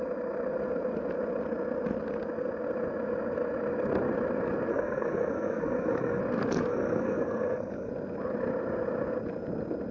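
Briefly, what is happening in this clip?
Wind and tyre noise from a bicycle riding a paved path, picked up by a bike-mounted camera, with a few sharp clicks.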